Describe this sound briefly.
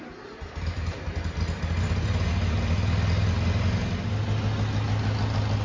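A couple of knocks as the driver climbs on.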